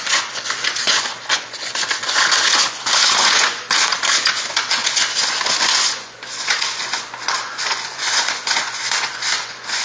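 A sheet of paper rustling and crinkling close to the microphone as it is handled and rolled into a tube, a continuous run of crackles.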